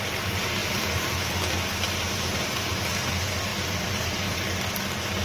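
Chicken strips frying in a pan, sizzling with a steady, even hiss as cooking cream is poured over them.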